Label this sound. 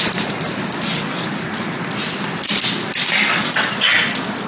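dog claws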